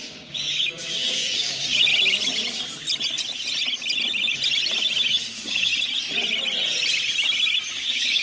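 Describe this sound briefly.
A nest box full of young budgerigars chattering and chirping without a break: a dense, high-pitched twittering of many birds at once.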